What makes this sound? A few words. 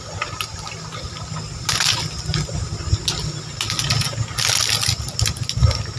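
crackling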